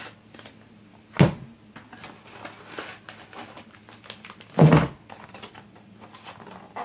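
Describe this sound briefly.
Packaging being handled.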